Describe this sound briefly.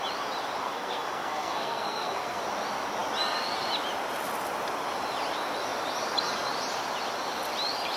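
Outdoor ambience: a steady background rush with frequent short, high bird calls scattered throughout.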